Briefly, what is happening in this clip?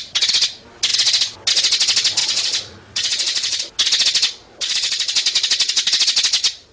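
Sparrows chirping loudly in a rapid, unbroken chatter, a sparrow lure recording made to draw wild sparrows in, with several short breaks where it stops for a moment.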